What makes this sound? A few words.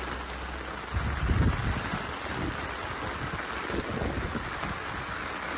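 rain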